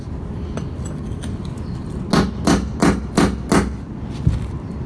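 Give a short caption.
Hammer blows on a mason's chisel held against a paving stone, cutting the stone to size.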